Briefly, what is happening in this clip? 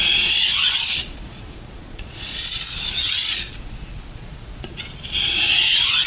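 Kitchen knife edge drawn in long strokes across a wet Naniwa Professional 600-grit whetstone.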